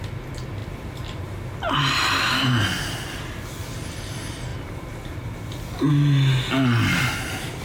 Sound effects > Human sounds and actions
The Push
The room was hushed, save for the faint creak of the bed and the rhythm of their breaths. His skin was warm against hers, the weight of his presence grounding, familiar, and electrifying all at once. As he entered her, slowly, deliberately, the world seemed to narrow to that single point of contact. She moaned deeply—satisfaction at last—her fingers tightening on his back. Soft moans slip past her lips, not loud, but layered with pleasure and the ache of deep connection. The air held the scent of skin and warmth, and the sound that followed was part whisper, part surrender—intimate in a way words could never quite capture.
couple, moan, sex, wet